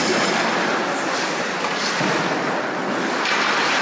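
Ice hockey play in an arena: a steady noisy wash of skates on the ice and rink noise, with a sharp crack right at the start and another about three and a half seconds in.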